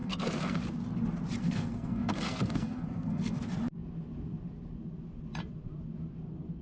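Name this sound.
shovel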